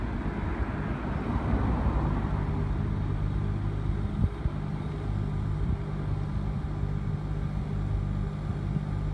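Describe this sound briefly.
Hanix H17D mini excavator's diesel engine running steadily while the machine digs and lifts soil.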